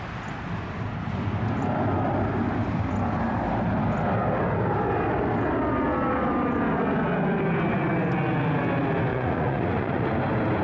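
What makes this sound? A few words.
airplane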